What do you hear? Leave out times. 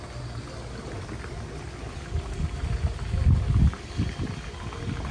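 Steady rushing hiss of wind and rain outdoors.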